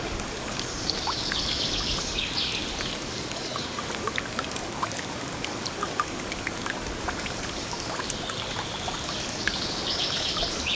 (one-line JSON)
{"title": "Wildpark Schloß Tambach, Weitramsdorf, Deutschland - fountain", "date": "2013-06-15 14:13:00", "description": "little fontain, runnel, birds", "latitude": "50.23", "longitude": "10.87", "altitude": "289", "timezone": "Europe/Berlin"}